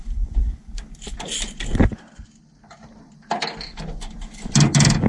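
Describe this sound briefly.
Irregular knocks, clicks and rattles of a small catfish being swung aboard an aluminum jon boat and dropped onto the deck while rod and tackle are handled.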